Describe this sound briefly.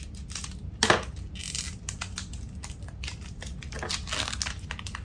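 Foil booster-pack wrapper being cut with scissors and crinkling as the trading cards are pulled out: scattered short crackles and rustles.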